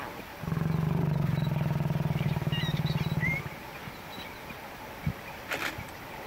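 Lion giving a low, pulsing rumble for about three seconds, starting about half a second in. Faint bird chirps sound over it, and there is a sharp click near the end.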